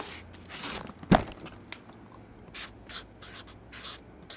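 Marker pen scratching across a cardboard case in a string of short strokes while a word is written, with one sharp knock about a second in.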